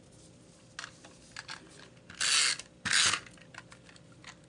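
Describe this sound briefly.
Paper and cardstock being handled and slid about on a craft layout: scattered light taps and clicks.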